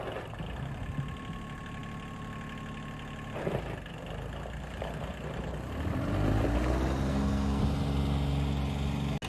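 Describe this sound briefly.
Kioti LB2202 tractor's three-cylinder diesel engine running steadily while the tractor is driven.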